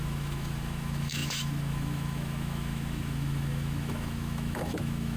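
A steady low hum throughout, with brief light clicks and rattles of a car window regulator's metal track being handled: a pair about one and a half seconds in and another near the end.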